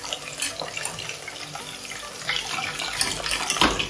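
Chicken 65 pieces deep-frying in hot oil, with a steady crackle of small pops. Near the end there is a louder rush as a wire spider strainer scoops the finished pieces up out of the oil.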